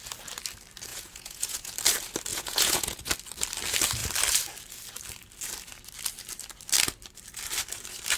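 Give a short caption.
Foil wrappers of 2018 Diamond Kings baseball card packs crinkling as the packs are torn open by hand, in an irregular string of crackly bursts.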